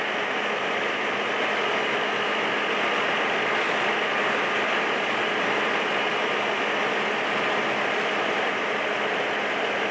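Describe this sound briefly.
A steady running engine: a constant hum with an even hiss over it, holding level with no change.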